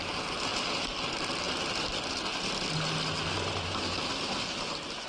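Stiff-bristled wooden scrubbing brush rubbed across the skin head of a large drum, giving a continuous hissing, rain-like rush. A few soft low tones come in about halfway through.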